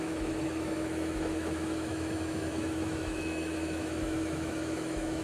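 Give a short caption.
The erabros LS1 robot vacuum running: a steady motor whir with a constant hum.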